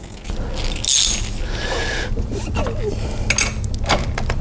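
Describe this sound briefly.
Ratchet wrench clicking in quick runs as it drives down the nut on a car battery's hold-down bracket. There are a few louder clatters of the tool in between.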